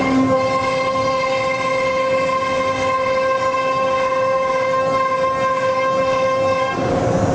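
CNC router spindle whining at a steady pitch as the bit cuts through a sheet, over a rushing cutting noise. Near the end the whine fades, leaving mostly the rushing noise.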